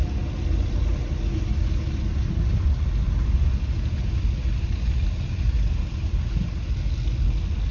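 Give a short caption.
Car interior driving noise: a steady low engine and tyre rumble on a slushy, snow-covered street, heard from inside the cabin.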